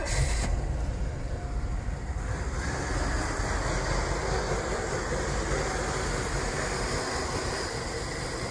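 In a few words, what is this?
car engine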